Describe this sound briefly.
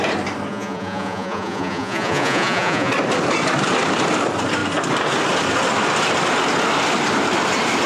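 Loud, continuous rattling and clanking of scrap metal being loaded by heavy machinery.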